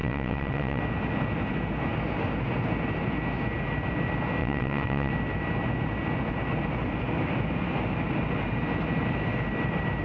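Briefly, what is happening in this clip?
Steady rumble and rush inside the passenger cabin of a Taiwan High Speed Rail 700T bullet train running at speed. A thin, steady high whine sits above the noise throughout.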